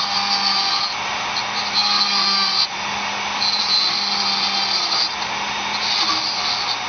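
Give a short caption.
Router spinning an end mill, run across the deck face of an aluminum cylinder head to mill the welded filler down to just above the gasket surface.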